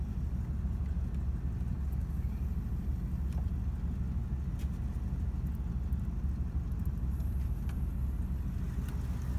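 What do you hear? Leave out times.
1985 Oldsmobile Delta 88 engine idling steadily just after a cold start, heard from inside the cabin. It sits at a high idle on the choke and bucks a little.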